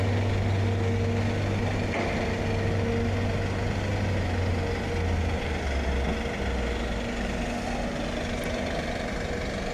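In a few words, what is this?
excavator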